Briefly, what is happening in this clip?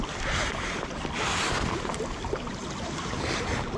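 Wind buffeting the microphone over flowing river water.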